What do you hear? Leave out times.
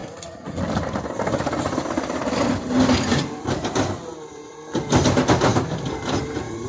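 Garbage truck's cart tippers lifting and dumping wheeled trash carts into the hopper: loud rattling and clattering with several sharp bangs as the carts are tipped and shaken out. The truck's engine and a faint whine run underneath.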